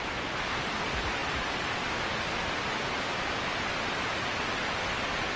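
Waterfall, falling water rushing steadily as an even hiss-like roar.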